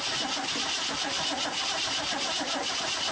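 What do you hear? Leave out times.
Ford 390 FE V8 being cranked by its starter, turning over steadily with a regular pulsing rhythm but not catching. It won't fire because the Holley 750 four-barrel carburetor, its bowls packed with gunk and its accelerator pump squirters plugged, is not delivering fuel.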